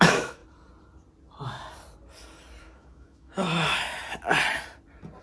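A man's sharp gasps and breathy exhalations reacting to a nasal swab just taken for a self-test: a sudden loud one near the start, then three more over the next few seconds.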